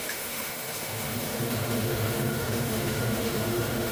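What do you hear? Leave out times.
Water running from a kitchen tap into a stainless-steel sink.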